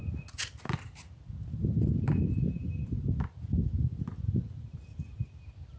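A basketball shot striking the hoop with sharp impacts about half a second in, then the ball bouncing on the concrete court and sneaker footsteps.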